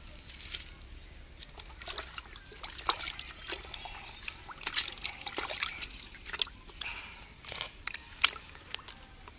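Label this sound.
water splashing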